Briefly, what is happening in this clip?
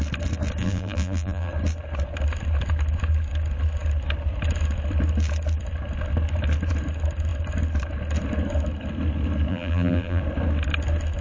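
Wind buffeting a mountain bike's GoPro microphone as a steady low rumble, over the rolling noise of the tyres on a snow-covered gravel track. Scattered clicks and rattles come from the bike.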